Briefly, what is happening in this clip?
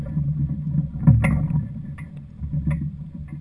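Water sloshing and slapping against the hull of a Laser II sailing dinghy, rising and falling unevenly.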